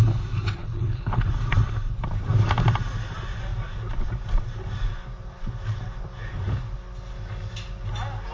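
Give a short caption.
Low rumble of wind and handling noise on a body-worn camera, with scattered clicks and knocks from the wearer's gear as he shifts position.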